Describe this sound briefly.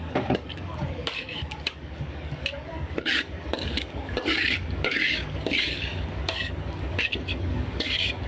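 Metal spatula scraping and knocking against a metal wok in short, irregular strokes as cooked fish in thick chilli sauce is scraped out onto a plate.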